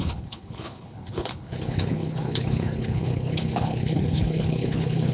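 An engine comes in about two seconds in and runs steadily at an even pitch, over a few light clicks and knocks.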